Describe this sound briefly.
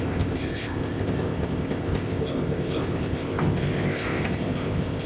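New York City 7 subway train heard from inside the car while running: a steady rumble of wheels on rails with some clacking.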